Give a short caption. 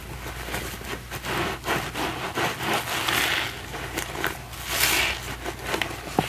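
Scrub Daddy sponges squeezed by rubber-gloved hands in a bucket of cleanser suds.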